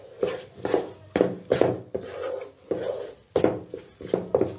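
Wooden slotted spatula stirring and scraping a thick besan, ghee and milk paste around a non-stick wok, in repeated strokes roughly twice a second, as the chickpea flour is slowly roasted (bhunai).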